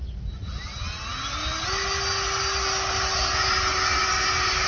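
DeWalt cordless drill spinning up with a rising whine, running at a steady pitch for about three seconds while driving a screw into an electrical box, then stopping.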